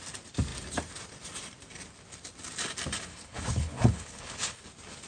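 A few soft knocks and faint rustling around a cardboard box holding newborn kittens: handling noise of the box and its contents.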